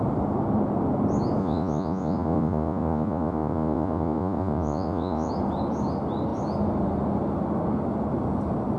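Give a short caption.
Japanese tit singing: about six phrases of quick, high, repeated downslurred notes.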